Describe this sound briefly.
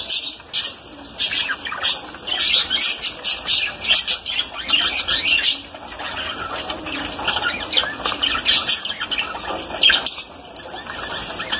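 Budgerigars chattering and chirping, a busy run of short, high chirps that comes in louder clusters and quieter spells.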